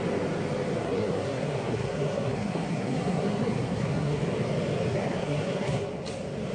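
Three-phase exhaust fan running steadily at high speed, a constant hum and rush of air, switched to high speed by a fire-alarm signal. The level dips briefly about six seconds in.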